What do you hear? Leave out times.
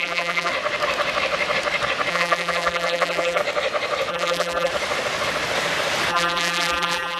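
O-scale three-rail model passenger train rolling along the layout track, its wheels making a fast, even clicking over the rail joints as the cars pass.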